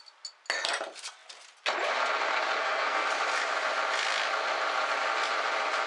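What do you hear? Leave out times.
A few light clicks of metal handling as a brass workpiece is set in a small metal lathe's chuck.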